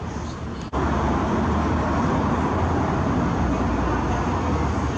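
Steady road-traffic noise, a low rumble and hum with no distinct events. A brief dropout about a second in, after which it is a little louder.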